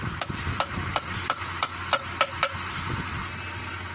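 A small hammer tapping the top of a small turned wooden post, about eight quick strikes at roughly three a second, each with a short ring.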